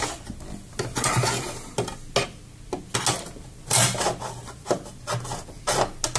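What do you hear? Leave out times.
Scattered light clicks and knocks of a 2.5-inch SSD being handled and tried against a desktop PC's metal chassis and drive bay.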